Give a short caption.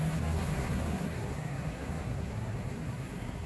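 A car driving past on the road.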